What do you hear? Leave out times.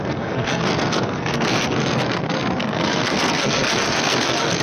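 Storm-force wind blasting straight onto a phone's microphone: loud, continuous buffeting with rapid flutters and no letup.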